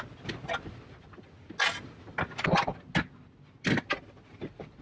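Scattered clicks and knocks as small side nightstand shelves are unhooked from a bed headboard and handled, with two louder knocks about two and four seconds in.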